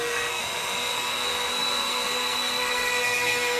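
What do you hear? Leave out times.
CNC-driven wood router's bit cutting into a pine 2x2: the router motor running at high speed with a steady, loud whine over the hiss of the cut.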